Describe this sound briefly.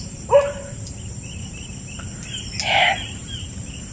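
Steady high-pitched insect buzz, broken by an animal's short calls that slide down in pitch into a brief held note.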